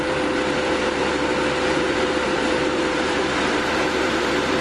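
Cooling fans forcing air through a GS-35B triode's anode cooler: a steady rush of air with one steady tone in it. The fans are running a bit over their rated voltage, on about 15.6 volts where they are rated for 13.8.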